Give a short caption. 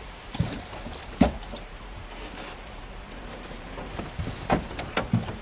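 Scattered knocks and bumps of gear being handled in a fishing boat, over a steady low background.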